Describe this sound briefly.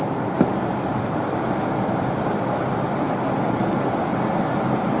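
Steady rumbling background noise of a large indoor hall.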